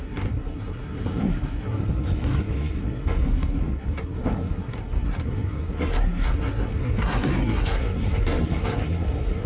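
Railway passenger carriage rolling slowly along a platform: a steady low rumble with irregular clicks and knocks from the wheels and running gear, which come more often in the second half.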